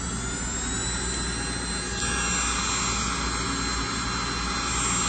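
Electric nail drill running steadily, its handpiece motor giving a quiet, steady whine. About one and a half seconds in, a hiss joins it and stays.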